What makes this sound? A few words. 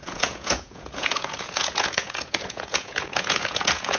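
plastic packaging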